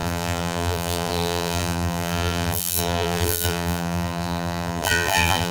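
Frying pan set down on the metal pot supports of a gas canister camping stove: two sharp, ringing metal clinks a little after four and a half seconds in. Two short swishing noises come a couple of seconds earlier as the pan is handled.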